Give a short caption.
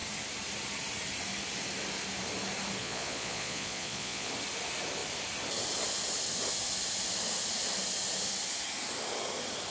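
Handheld hair dryer blowing a steady hiss of air as it dries and shapes short hair.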